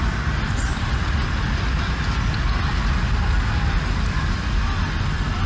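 Steady outdoor city street noise: a low traffic rumble with indistinct voices in the background.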